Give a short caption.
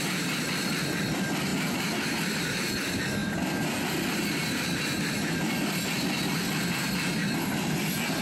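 Freight cars of a mixed freight train (boxcars and tank cars) rolling past close by: a loud, steady rumble of steel wheels on the rails.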